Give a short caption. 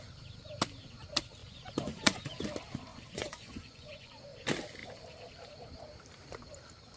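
Machete blade chopping cassava roots off their woody stems: sharp single chops at irregular intervals, with knocks of roots landing.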